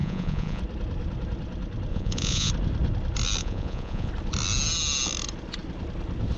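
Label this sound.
creak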